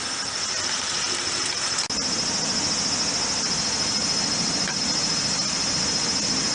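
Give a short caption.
A steady, even hiss of falling water.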